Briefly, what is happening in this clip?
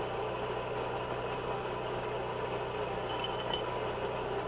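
Coal forge's air blower running with a steady hum.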